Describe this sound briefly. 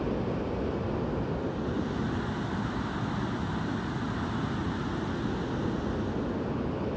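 Fast mountain river rushing over rocks: a steady, dense rush of whitewater.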